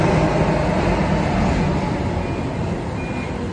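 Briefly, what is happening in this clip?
A large road vehicle's engine running close by.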